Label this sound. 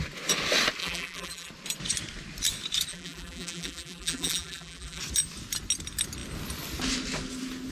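birds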